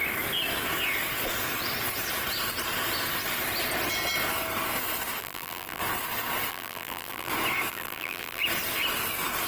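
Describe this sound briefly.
Gas cutting torch flame hissing steadily as it heats a metal pipe for bending.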